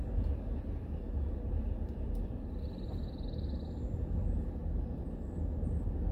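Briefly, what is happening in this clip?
Steady low rumble of a minivan driving slowly on a sandy dirt road, heard from inside the cabin.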